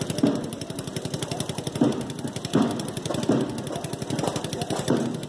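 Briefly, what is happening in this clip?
Procession percussion.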